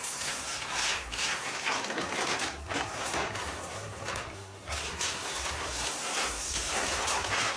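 A large paper sheet of boat plans rustling and crinkling as it is lifted and rolled back, in a string of swells that ease off near the end.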